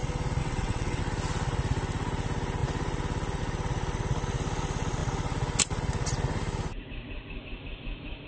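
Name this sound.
engine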